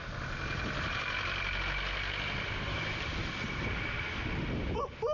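Steady roar of a van's engine running close behind cyclists on a road, mixed with wind on the microphone. Near the end, a loud, drawn-out call, held and then falling in pitch.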